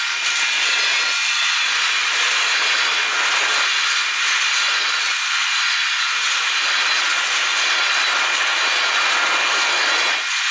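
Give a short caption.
Freight cars of a mixed freight train rolling past close by: a loud, steady rush of steel wheels on rail, with faint thin high ringing tones above it.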